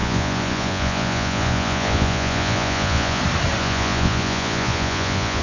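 Fast mountain stream rushing over rocks in whitewater: a steady rush of water.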